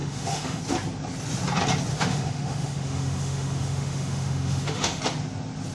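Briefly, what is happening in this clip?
A heavy engine running steadily.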